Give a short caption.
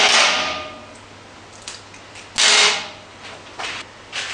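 Metal parts set down one at a time on a steel table top.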